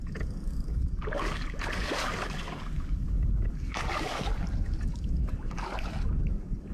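A hooked redfish thrashing and splashing at the surface beside a landing net, in three bouts: the first and longest about a second in, then shorter ones near the middle and toward the end. Steady wind rumble on the microphone underneath.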